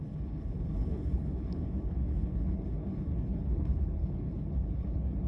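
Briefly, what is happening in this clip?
Steady low rumble of an airliner cabin after landing.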